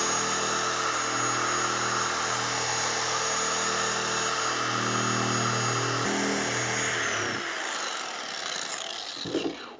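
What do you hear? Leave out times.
Dual-action car polisher with a foam pad running steadily with a high whine as it polishes swirl marks out of a gloss black wing mirror cap.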